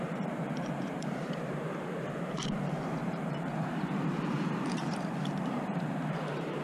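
One sharp metallic click about two and a half seconds in, a carabiner gate snapping as a quickdraw is clipped to a cam placed in the crack. A steady low hiss runs underneath.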